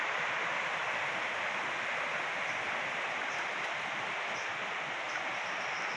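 Steady rush of a mountain river flowing over rocks, an even unbroken water noise.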